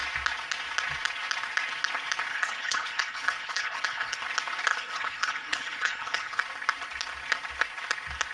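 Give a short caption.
Audience applauding, faint and spread out.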